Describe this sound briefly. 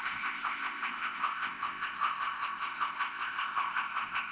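Sound decoder (SoundTraxx Tsunami) in an N scale 2-6-0 Mogul steam locomotive model playing steady rhythmic steam exhaust chuffs through a small sugar-cube speaker in the tender.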